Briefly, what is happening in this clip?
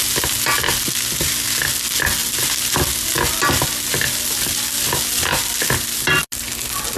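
Rice frying and sizzling in a stainless steel pan, with a wooden spatula scraping and knocking against the pan as the rice is stirred and tossed.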